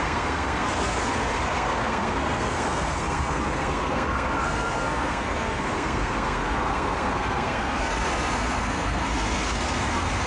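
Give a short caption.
Steady background noise on an elevated subway platform, mostly the low, even rumble of road traffic from the streets below, with no train moving.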